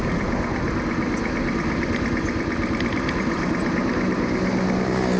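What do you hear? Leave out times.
Motorcycle engine running with wind rumble on the microphone.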